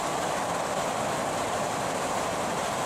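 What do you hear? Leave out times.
River water running steadily over shallows, an even rushing noise.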